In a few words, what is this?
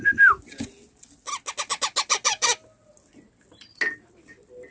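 parrot chick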